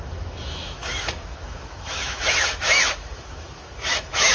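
Cordless drill-driver fastening the backrest boards of a pallet-wood bench. It runs in about five short bursts, each motor whine rising and falling in pitch as the trigger is squeezed and let go.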